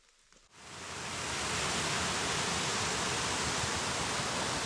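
Whitewater rapids rushing over rock ledges: a loud, steady rush of water that starts abruptly under a second in. Before it there are only faint scattered clicks.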